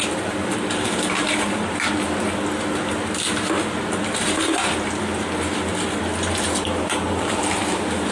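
Raw catla fish pieces being mixed by hand with turmeric and salt in a stainless steel bowl: soft wet squelching and pieces knocking against the steel, with a few sharper clicks around the middle. A faint steady hum runs underneath.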